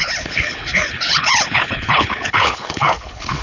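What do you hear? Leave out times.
Dogs yelping and whining in play, many short high-pitched yips one after another.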